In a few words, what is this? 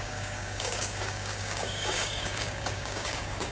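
plastic bag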